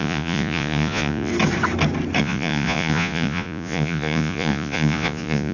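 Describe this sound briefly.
Footsteps and scuffing crunching in crusty snow, a steady run of short, irregular crunches.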